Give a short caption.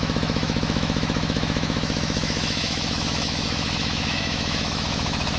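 Large circular sawmill blade, driven by a steadily running engine, ripping a teak log lengthwise.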